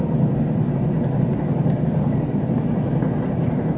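Pen writing on a notebook page: faint, short scratching strokes as a word and an arrow are written, over a steady low background hum.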